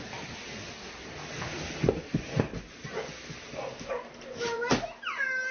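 Large cardboard mattress box being pushed and handled: a scraping, rustling noise with several sharp knocks, three close together about two seconds in and one more about four and a half seconds in, followed by a brief high-pitched cry.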